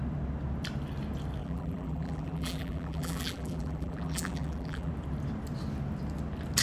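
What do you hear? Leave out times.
Close-miked chewing and biting of chicken feet, with scattered sharp crunches and mouth clicks.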